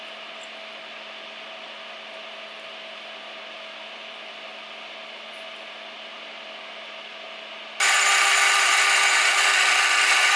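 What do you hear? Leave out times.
Benchtop milling machine running with a slitting saw.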